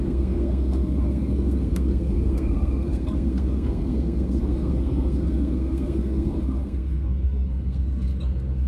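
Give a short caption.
Inside the cabin of a Boeing 737-700 taxiing after landing: the steady low rumble of its CFM56 engines at idle, with a constant hum over it.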